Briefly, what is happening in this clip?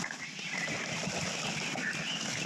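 Rainforest-floor ambience as a troop of agile mangabeys gathers: a steady high hiss with scattered sharp snaps and knocks in the leaf litter and branches.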